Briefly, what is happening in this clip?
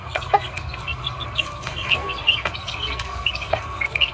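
Chickens clucking, with many short high chirps throughout over a steady high hum.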